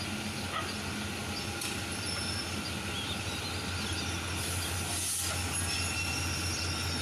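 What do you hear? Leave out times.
Diesel locomotive of an approaching passenger train, its low engine drone growing steadily louder as it nears.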